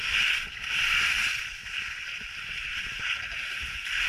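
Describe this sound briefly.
Skis scraping over icy, hard-packed snow through a run of mogul turns: a hissing scrape that swells and fades with each turn, over a low rumble from wind and bumps.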